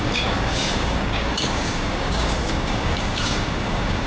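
Metal spoons and forks clinking against ceramic plates while people eat, a handful of short sharp clinks over a steady low rumble.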